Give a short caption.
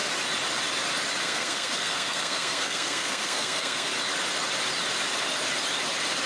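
Plasser & Theurer PM 1000 URM track formation rehabilitation machine at work: a loud, steady, dense mechanical din.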